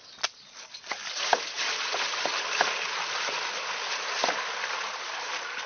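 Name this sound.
water pouring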